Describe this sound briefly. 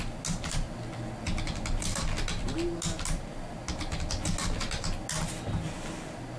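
Computer keyboard typing: faint, irregular keystrokes with uneven pauses between them.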